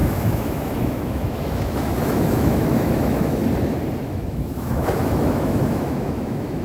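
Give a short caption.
Small ocean waves breaking and washing up a sandy beach.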